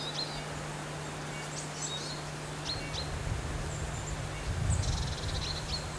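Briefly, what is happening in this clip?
Outdoor rural ambience.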